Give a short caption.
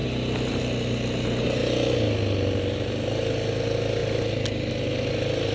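Single-cylinder four-stroke ATV engine running while the quad is ridden, its pitch rising and falling with the throttle, with a few brief knocks along the way.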